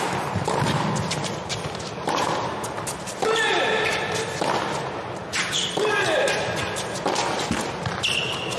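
Tennis rally on an indoor hard court: a serve, then racket strikes on the ball about once a second. Short, loud vocal grunts from the players come with several of the shots.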